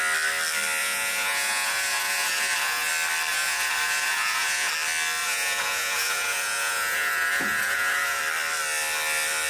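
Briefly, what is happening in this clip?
Electric razor running with a steady buzz, its cutter being passed over a sock to shave off loose threads and fuzz.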